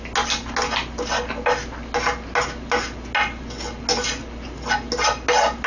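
Chopsticks clicking and scraping against a frying pan as noodles are scooped out of it: a string of short, irregular clicks, about two or three a second.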